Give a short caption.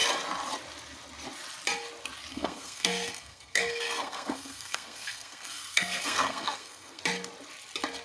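Marinated chicken being stirred into a large pot of fried onion-tomato masala.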